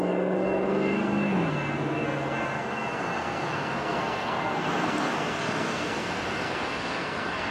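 Horn of a Canadian Pacific ES44AC diesel locomotive sounding a chord that drops and cuts off about one and a half seconds in. After that comes the steady rumble of the approaching locomotive and its container train.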